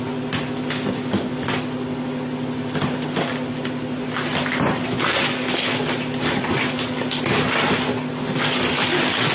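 Scissors snipping through the packing tape on a cardboard appliance box, a few sharp clicks. Then the cardboard flaps are pulled open and the plastic-wrapped air fryer is lifted out, with crackly rustling of cardboard and plastic and a knock or two near the middle.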